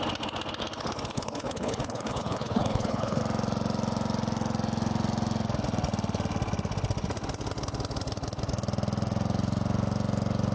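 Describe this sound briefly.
Murray 12 hp riding lawn mower engine running steadily as the tractor drives along.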